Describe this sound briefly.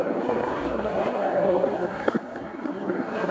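Skateboard wheels rolling over a concrete skatepark surface.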